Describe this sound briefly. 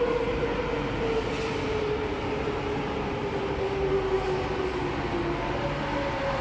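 Madrid Metro series 8400 electric train running through the platform, with rumbling wheels and a motor whine that falls slowly in pitch.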